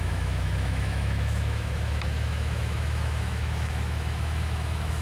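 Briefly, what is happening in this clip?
Diesel engines of a grain dump truck and a New Holland tractor pulling a trailer, driving across a stubble field.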